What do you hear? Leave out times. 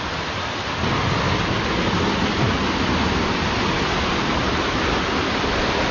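Steady rush of flowing water from a mountain stream, growing gradually louder.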